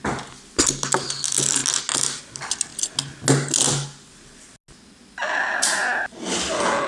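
Small plastic toy bricks clicking and clattering on a hard tabletop as they are handled and knocked about by a toy car, a rapid run of sharp clicks for about four seconds. After a short pause, a drawn-out pitched call-like sound starts about two thirds in and begins to fall in pitch near the end.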